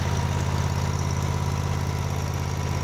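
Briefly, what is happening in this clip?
Kohler engine of an Exmark Turf Tracer walk-behind commercial mower running steadily at an even speed, with a deep, unchanging hum.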